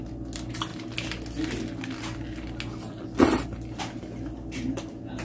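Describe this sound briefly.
A person chewing a mouthful of shrimp burger close to the microphone.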